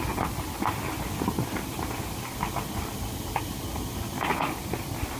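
Scissors snipping through bubble wrap, with scattered light clicks and crinkles of the plastic; two sharper clicks come close together about four and a half seconds in.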